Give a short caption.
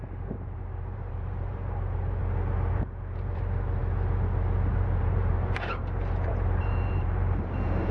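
A heavy engine running steadily, its level dipping and recovering a few times.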